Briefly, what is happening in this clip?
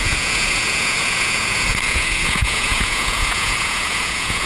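The breaking whitewater of a river tidal bore rushing steadily right beside a camera at water level.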